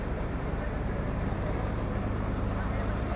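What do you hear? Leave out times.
Heavy vehicle engine running steadily with a constant low drone, with people's voices in the background.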